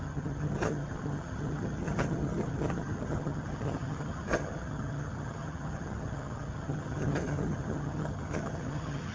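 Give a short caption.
Wind rumbling on the microphone over the steady noise of road traffic, with frequent sharp knocks and gusts as the camera is carried.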